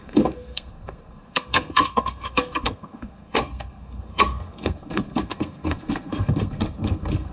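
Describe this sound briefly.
Scattered clicks and taps as a wire is worked into an LED controller's screw-terminal block.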